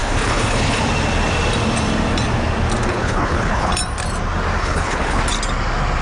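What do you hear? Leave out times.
Interstate traffic rushing past on the roadside, over the steady low hum of an idling diesel truck engine.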